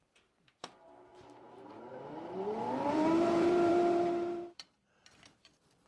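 A small electric motor spinning up with a rising whine and a growing rush of air, levelling off at a steady pitch, then stopping abruptly. A few light clicks come before and after it.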